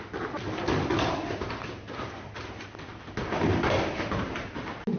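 Bare feet thudding and scuffing on foam mats and karate gis rustling as two karateka move through a partner drill: a few short knocks, the loudest a little under four seconds in.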